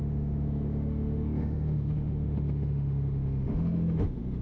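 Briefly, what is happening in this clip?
BMW R nineT's air/oil-cooled boxer twin exhaust note heard from the rider's seat while under way. The engine pitch climbs and drops again and again as the bike is worked through the gears.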